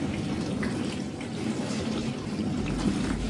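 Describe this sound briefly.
Ariston dishwasher running its test programme: water splashing and dripping inside the tub over a steady low hum.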